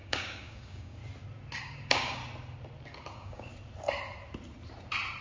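Small cardboard milk cartons being handled on a cardboard box: a handful of light, scattered taps and knocks, about one every second or so.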